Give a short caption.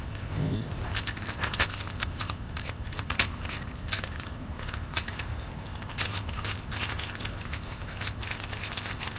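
Plastic fruit snack wrappers crinkling and tearing, with chewing and small mouth clicks in between.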